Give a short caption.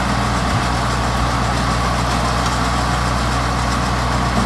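Compact tractor engine running steadily while it pulls a mini round baler baling hay, the baler's steady whine mixed in with the engine hum.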